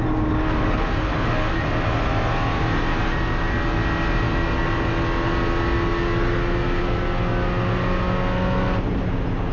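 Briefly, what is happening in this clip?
Race car engine heard from inside its stripped, caged cabin, running hard at speed on track.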